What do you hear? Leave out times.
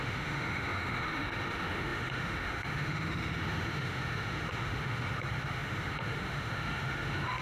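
Heavy rain and wet traffic.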